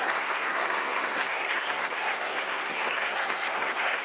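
Audience applause, dense and steady, welcoming a speaker to the podium.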